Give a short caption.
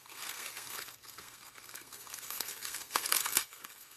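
Plastic bubble wrap crinkling and rustling as a phone is unwrapped from it by hand, with louder crackles a few times.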